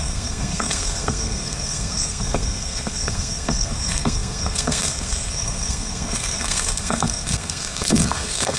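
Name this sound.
fish splashing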